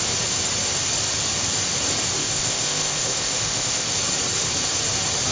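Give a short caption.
Citizen Miyano GN3200W CNC lathe machining a metal part.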